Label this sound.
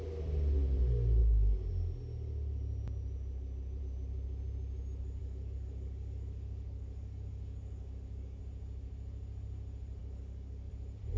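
car exhaust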